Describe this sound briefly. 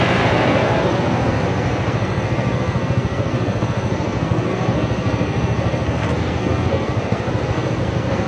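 Motorcycle engine running on the road.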